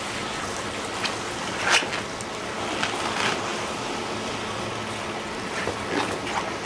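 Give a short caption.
Blue plastic bubble solar pool cover being dragged and lifted off the water: irregular crinkly rustling of the plastic sheet with water sloshing and trickling off it, over a steady hiss.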